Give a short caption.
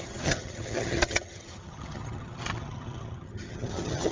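Rubbish being rummaged through by hand: plastic bags and wrappers rustling and crackling, with scattered knocks and scrapes.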